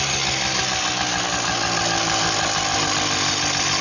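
Mobylette moped's small two-stroke single-cylinder engine running steadily at idle, with a fast even putter.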